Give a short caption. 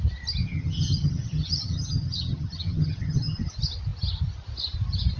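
Small birds chirping in a steady chorus of many short, high calls.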